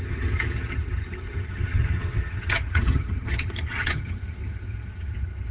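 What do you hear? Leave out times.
Handling noises on a pod coffee machine.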